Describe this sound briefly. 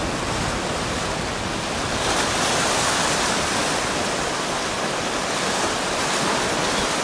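Small White Sea waves washing onto a stony shore.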